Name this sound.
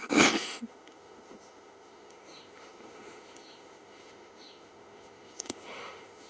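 human breath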